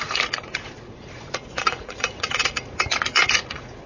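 Cooked mussel shells clicking and clinking against each other and against a stainless steel bowl as they are picked out and pried open by hand. The sharp clicks come irregularly, with a cluster at the start, a denser run through the middle and a pair near the end.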